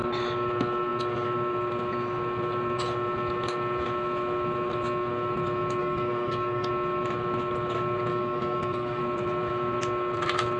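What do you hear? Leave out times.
A steady hum of several unchanging tones, with small crisp crackles of cheese-ring snacks and a foil snack bag being handled over it.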